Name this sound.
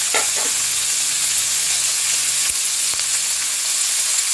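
frying food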